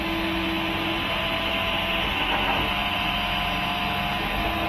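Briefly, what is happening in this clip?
Original Prusa i3 MK2 3D printer running: its stepper motors whine at a few steady pitches that start, stop and change as the print head moves, over a steady hum.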